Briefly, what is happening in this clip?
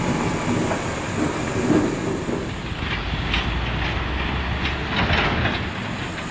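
Construction-site heavy machinery running with a low engine rumble.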